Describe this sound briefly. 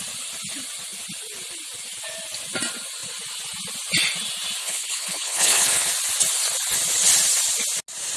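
Spicy fish gravy hissing and sizzling as it boils down in a karahi over a wood fire, with fried puti fish just added.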